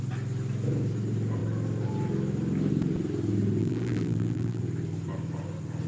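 A motor vehicle engine running, a low steady hum that grows louder toward the middle and fades near the end.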